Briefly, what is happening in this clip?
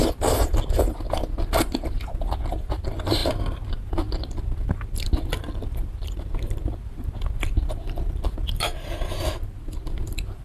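Close-miked eating sounds: a person chewing and slurping glass noodles and bean sprouts in broth.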